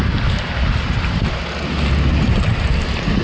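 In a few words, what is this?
wind noise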